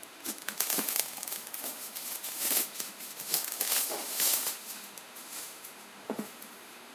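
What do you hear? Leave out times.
Plastic shrink-wrap being torn and peeled off a cardboard earphone box and crumpled.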